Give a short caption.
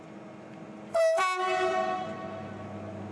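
A series of short horn blasts from SNCF trains, five in all, with the loud rush and rumble of trains passing at speed between them. The sound changes abruptly several times as one train passage cuts to the next.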